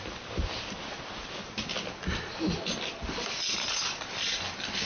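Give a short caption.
A bunch of keys jingling and clinking as a baby's hand paws at them on the carpet, in several short bursts.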